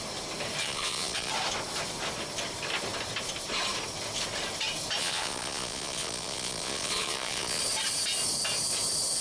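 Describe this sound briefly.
1925 Belgian steam locomotive running under way, heard from the cab: a steady rumble with irregular wheel clicks over the rail joints.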